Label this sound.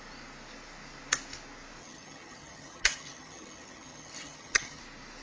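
computer click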